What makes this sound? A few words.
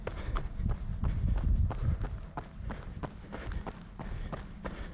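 footsteps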